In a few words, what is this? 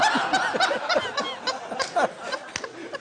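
bell, audience laughter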